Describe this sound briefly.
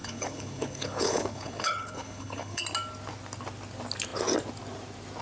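Close-miked eating: a metal spoon clinking and scraping against a ceramic soup bowl, with chewing between spoonfuls.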